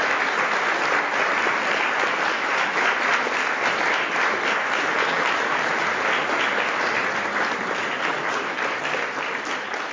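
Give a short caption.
Audience applauding.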